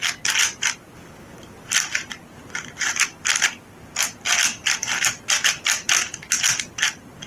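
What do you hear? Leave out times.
YJ Zhilong Mini 4x4 magnetic speed cube being turned: fast, irregular runs of light plastic clicks as its layers snap into line.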